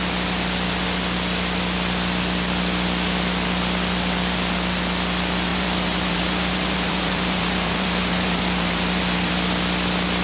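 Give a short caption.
Steady hiss with a low electrical hum underneath: the noise of blank videotape playing on after the programme has ended. It grows slowly louder.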